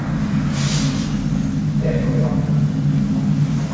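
1962 KONE elevator, modernized by WPM, running with a steady low hum. A brief hiss comes about a second in.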